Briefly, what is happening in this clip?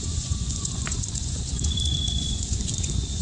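Wood campfire crackling faintly.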